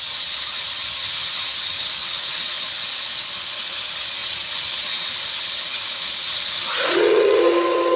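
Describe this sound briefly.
Steam hissing steadily from a manifold of antique steam locomotive whistles.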